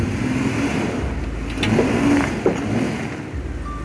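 Jeep Wrangler engine easing off right at the start and then running low as the Jeep crawls over rough ground, with a few sharp knocks near the middle.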